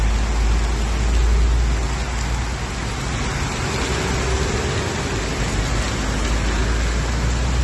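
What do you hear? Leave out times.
Heavy rain and hail falling in a steady downpour, over a constant low rumble.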